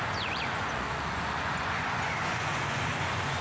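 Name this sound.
outdoor ambience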